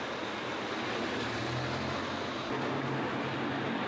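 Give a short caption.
Street traffic on a wet road.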